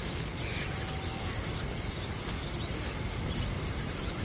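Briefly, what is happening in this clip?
Rural field ambience: a steady high-pitched insect drone over a faint low rumble.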